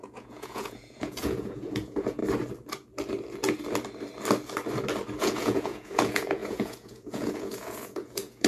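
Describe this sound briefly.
Cardboard shipping box being opened by hand: irregular tearing, crinkling and scraping of cardboard and packaging, with scattered small knocks.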